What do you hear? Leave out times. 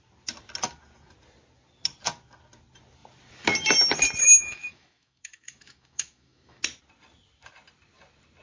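Hand tools and steel hardware on a minibike's torque converter pulley clicking and tapping now and then.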